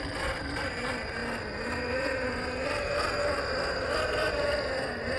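Brushed 550 electric motor and gear drivetrain of a 1/10 scale RC crawler whining, the pitch rising and falling with the throttle as it wades through a shallow puddle.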